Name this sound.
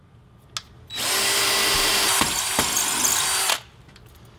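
cordless drill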